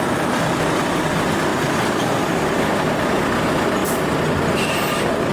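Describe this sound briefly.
Diesel engines of heavy silage machinery running steadily: a wheel loader, Claas tractors and a tipper truck working at a maize silage clamp.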